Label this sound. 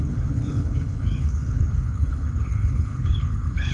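animal call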